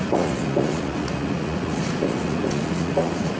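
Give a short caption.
Marker drawing and writing on a whiteboard: a scattering of faint short scratchy strokes and light taps over quiet room tone.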